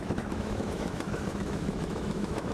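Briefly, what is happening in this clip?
Alpine slide bobsled running flat out down its chute with no braking: a loud, steady rolling noise with a low hum underneath and scattered clicks and knocks from the ride.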